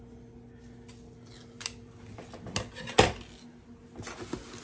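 A few sharp snips and clicks of scissors cutting a tag off a shirt, the loudest about two and a half seconds in, followed by the rustle of clothing being handled.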